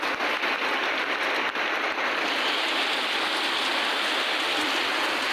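Heavy rain falling and pouring off a roof edge: a dense, steady hiss with many sharp little drop splatters scattered through it.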